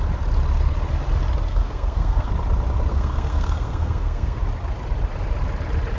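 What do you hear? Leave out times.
A line of vintage tractors driving past one after another, their engines running in a continuous low rumble.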